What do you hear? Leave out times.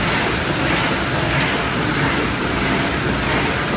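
Automatic die-cutting and creasing machine running in production, its gripper bars and platen cycling with a steady, rhythmic mechanical clatter over a continuous machine noise.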